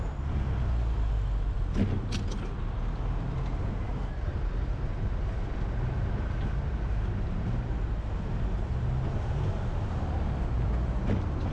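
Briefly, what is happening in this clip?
Street traffic, cars passing on a city road, heard from a moving bicycle over a steady low rumble.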